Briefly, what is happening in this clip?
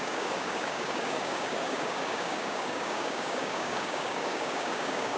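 River water flowing steadily past, a continuous even rush of moving water.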